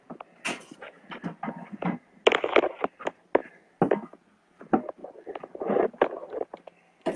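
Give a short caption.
Irregular knocks and clatter of a plate and cutlery being set down on a table, with handling bumps in between.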